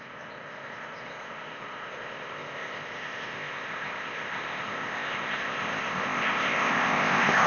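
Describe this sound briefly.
LNER Peppercorn A1 class 4-6-2 steam locomotive 60163 Tornado, a three-cylinder Pacific, approaching at speed with its train.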